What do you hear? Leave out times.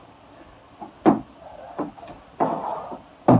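Irregular knocks and thumps of hands, feet and body on wooden decking during push-ups and squat jumps, with bursts of a man's hard breathing in between.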